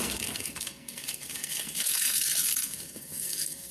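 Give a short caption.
Chips crushed by hand, crackling and crunching.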